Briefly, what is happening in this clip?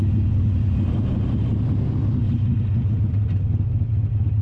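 Harley-Davidson Iron 883's air-cooled V-twin running under way.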